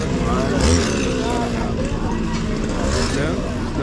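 Several people talking over one another, like a crowd, over a steady low engine rumble from a motor vehicle.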